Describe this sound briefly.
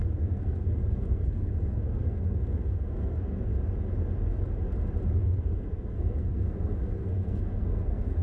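A car driving steadily on a road: an even low rumble of engine and tyre noise, with no change in pace.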